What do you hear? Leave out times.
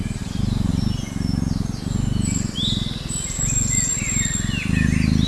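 A cat purring close to the microphone.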